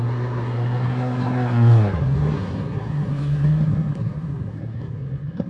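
Built off-road Jeep's engine revving up and holding high revs under load, then dropping back about two seconds in and running on at lower, steadier revs.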